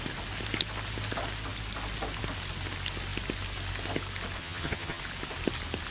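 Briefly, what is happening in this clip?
Steady rain falling on a hard surface: a constant hiss with many separate drops ticking sharply at irregular moments.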